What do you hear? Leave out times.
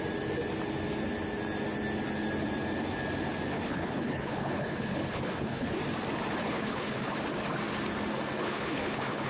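Paddy-field water pump running: a steady rush of water pouring from its outlet over the steady hum of its motor.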